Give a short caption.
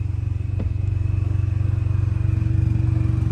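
2013 Chevy Cruze 1.4-litre turbocharged four-cylinder idling with a straight pipe and no exhaust after the turbo.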